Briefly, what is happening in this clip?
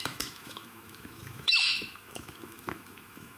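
Jack Russell terrier chewing a red rubber squeaky toy, making it squeak again and again in short, irregular squeaks.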